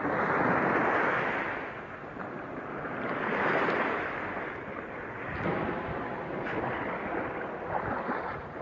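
Sea surf washing onto a sandy beach, the noise of the waves swelling and easing every few seconds.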